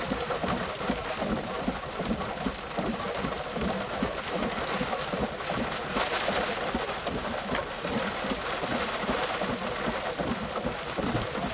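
Tornado winds driving heavy rain against a vehicle, heard from inside the cab as a steady, fluttering rush of wind and rain.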